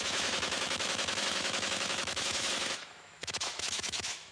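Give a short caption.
Machine-gun fire in bursts on an old film soundtrack.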